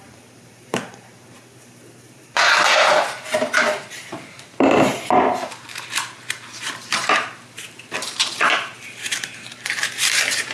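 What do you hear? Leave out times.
Kitchen handling noises: irregular scrapes, rubs and light knocks of utensils and containers.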